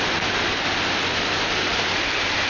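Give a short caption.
Ocean surf breaking and washing up the beach, a steady hiss with no distinct individual waves.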